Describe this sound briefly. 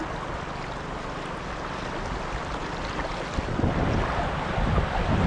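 Fast-flowing stream water rushing in a steady, even hiss.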